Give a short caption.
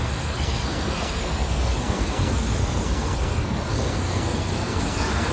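PDQ LaserWash M5 touchless car wash running its cycle: a steady rushing noise of water spray and machinery, with a low hum underneath.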